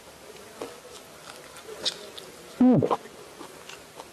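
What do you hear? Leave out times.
A person eating by hand, with faint chewing and mouth clicks.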